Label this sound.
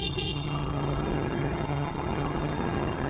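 traffic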